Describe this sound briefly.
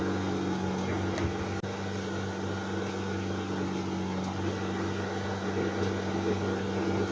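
Industrial sewing machine with its motor humming steadily.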